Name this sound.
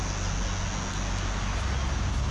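ambient noise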